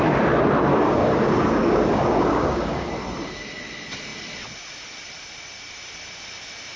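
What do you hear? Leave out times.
F-4 Phantom jet fighter's engines roaring past.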